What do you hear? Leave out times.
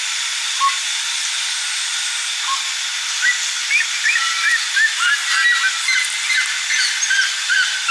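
A pair of red-legged seriemas singing.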